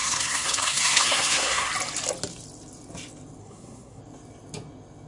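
Water poured from a glass jug into an empty stainless steel pot, a splashing rush that lasts about two and a half seconds and then dies away. A few light knocks follow.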